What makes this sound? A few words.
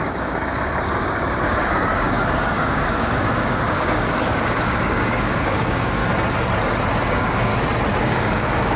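truck engine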